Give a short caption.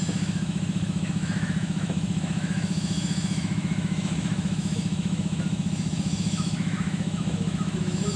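A steady low mechanical hum, like a motor running.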